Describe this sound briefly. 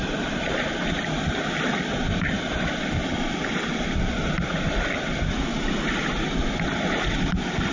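Pool water lapping and splashing against a camera held at the water's surface.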